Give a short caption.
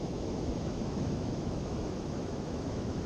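Ocean surf breaking on a sandy beach, mixed with wind buffeting the microphone as a steady low rush.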